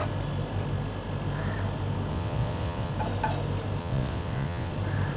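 Cumin seeds sizzling in hot oil in a kadhai for a tempering, with a few faint pops, over a steady low hum.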